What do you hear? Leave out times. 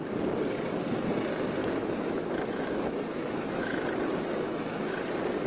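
Steady wind rumbling and buffeting on the microphone, an unpitched noise that swells and eases.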